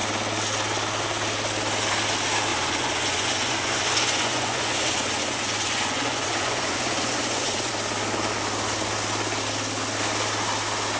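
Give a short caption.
Eurocopter AS532 Cougar twin-turbine military helicopter hovering low overhead: loud, steady rotor and turbine noise.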